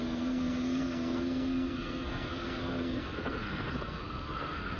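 Dirt bike engine running at a steady pitch under throttle, its note fading after about three seconds, with heavy wind rumble and tyres crunching over gravel throughout.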